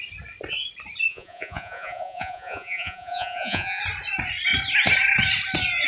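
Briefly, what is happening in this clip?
Birds chirping and twittering, with a rooster crowing, over scattered clicks and a few low bumps.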